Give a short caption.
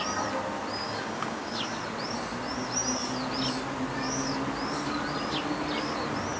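Many small birds chirping together in a steady stream of short, high chirps.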